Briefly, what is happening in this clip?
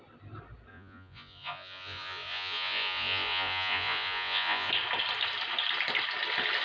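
Marinated chicken kabab pieces deep-frying in hot oil in a pan.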